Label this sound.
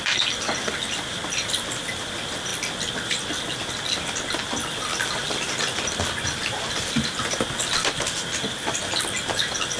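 running water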